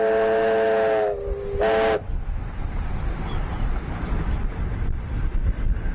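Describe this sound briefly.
Steam locomotive whistle of Victorian Railways R class R761: one long blast that opens on a single note and swells into a fuller chord.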